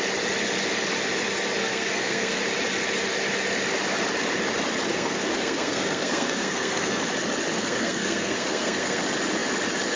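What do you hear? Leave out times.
Paramotor engine and propeller running steadily in flight, with wind noise over the microphone.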